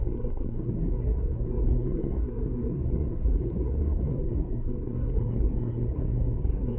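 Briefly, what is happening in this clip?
Boeing 737-900ER cabin noise while taxiing, heard from a window seat beside the wing: its CFM56-7B engines at idle give a steady low rumble with a faint hum.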